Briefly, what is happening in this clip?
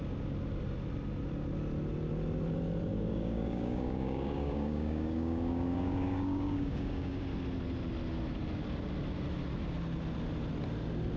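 BMW R1250GS boxer-twin engine running through an SC Project SC1-R GT aftermarket exhaust while riding.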